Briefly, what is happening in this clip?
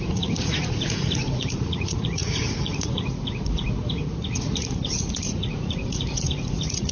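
Live fish in a water-filled metal basin splashing and knocking, giving scattered sharp clicks. Behind them runs a rapid, even ticking call that PANN hears as a bird.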